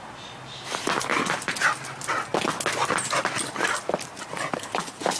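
An excited American Staffordshire terrier scrambling about on brick paving: an irregular run of sharp clicks and scuffs from its claws and paws on the bricks, starting about a second in.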